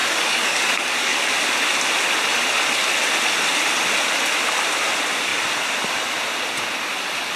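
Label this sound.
stream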